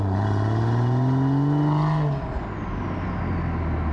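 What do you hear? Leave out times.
BMW M340i's turbocharged 3.0-litre straight-six, Stage 2 tuned and fitted with a DO88 carbon-fibre intake, accelerating hard.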